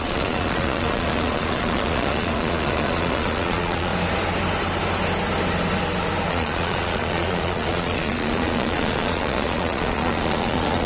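John Deere 5305 tractor's diesel engine running steadily at working speed, together with the noise of the machinery it drives. The loud, unchanging drone holds a constant pitch throughout.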